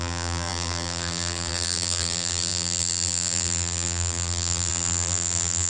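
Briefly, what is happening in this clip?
A train rolling past on steel wheels with a steady low rumble, while wheel flanges squeal on and off in high, wavering tones that swell several times.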